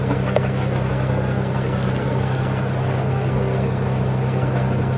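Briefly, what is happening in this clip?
A fishing boat's engine drones steadily at an even pitch.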